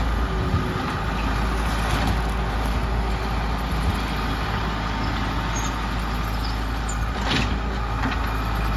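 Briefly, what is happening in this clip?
Diesel engine of a Case 450CT compact track loader running steadily as it works over gravel, with scattered clicks and clanks.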